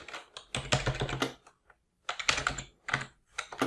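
Typing on a computer keyboard: several quick runs of key clicks with short pauses between them.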